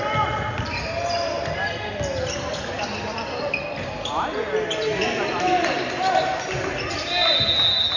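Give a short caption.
A basketball dribbled and bouncing on a gym's hardwood court, with the voices of players and spectators around it, in a large indoor gym.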